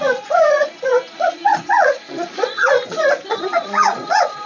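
Bernese Mountain Dog puppies, a few weeks old, whimpering and squeaking: many short, overlapping cries that rise and fall in pitch, one after another.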